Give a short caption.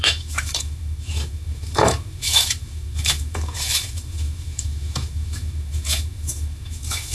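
Hand snips cutting through wire-cored artificial flower stems.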